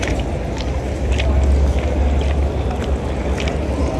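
Wind rumbling on the microphone of a camera carried on foot, with light, irregular footsteps on cobblestones and faint voices of passers-by.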